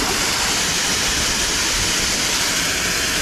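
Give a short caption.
Steady rushing of river water from a waterfall or rapids, an even hiss-like roar.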